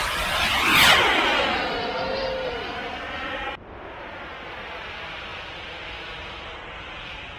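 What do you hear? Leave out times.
Radio-controlled model jet making two fast low passes.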